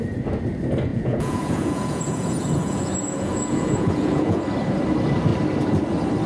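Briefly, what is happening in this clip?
Stuttgart DT8 light rail vehicle running on street track, its steel wheels squealing thinly on the rails over a steady rumble.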